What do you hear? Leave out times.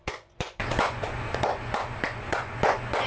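Hand clapping.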